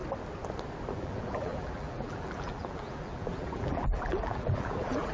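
Shallow stream water sloshing and splashing around the legs of a wading angler, with a dull low thump about four seconds in.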